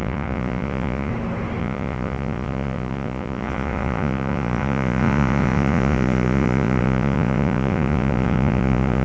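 Vehicle engine hum and tyre noise heard from inside the cab while the vehicle slows on a wet road. About three and a half seconds in, the engine note changes and grows louder.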